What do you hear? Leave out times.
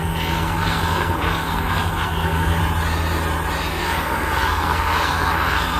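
Small handheld gas torch burning with a steady hiss, swept over wet acrylic pour paint to pop air bubbles in the silver layer.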